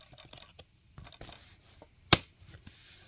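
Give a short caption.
A metal Blu-ray steelbook case being handled and opened and its discs touched by hand: scattered sharp clicks and taps among rustling and scraping.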